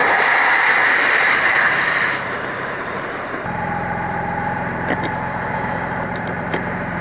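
A loud hissing rush of air and water from a fire engine's pump discharge for about two and a half seconds, cutting off suddenly. About three and a half seconds in, the fire pump's engine settles into a steady, louder hum as the pump is run up to supply the line.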